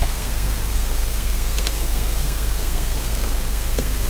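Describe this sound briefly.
A few faint, separate clicks from a computer keyboard and mouse while code is edited, over a steady low hum.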